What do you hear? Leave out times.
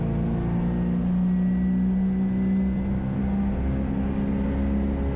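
A 302 Ford V8 inboard in a 1974 Century Resorter boat, running through Hardin marine mufflers.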